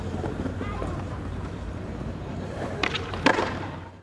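Outdoor ambience with a steady low hum. Near the end come a couple of sharp clacks, the loudest about three and a half seconds in.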